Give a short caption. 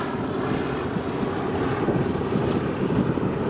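Boeing B-17 Flying Fortress's four Wright R-1820 Cyclone radial engines running at takeoff power as the bomber climbs out overhead and away, a loud, steady propeller drone whose pitch shifts as it passes.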